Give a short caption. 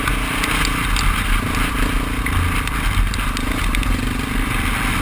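Dirt bike engine running at low revs on a gravel track, its pitch shifting slightly with the throttle, over a steady hiss of tyres and wind and scattered sharp ticks of gravel.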